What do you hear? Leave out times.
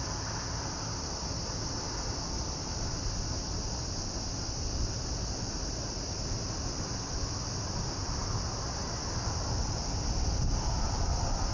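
Steady, high-pitched drone of an insect chorus over a low rumble.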